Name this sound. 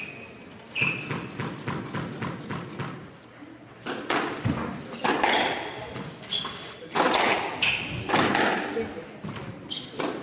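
squash ball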